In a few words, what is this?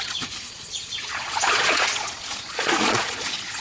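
wading water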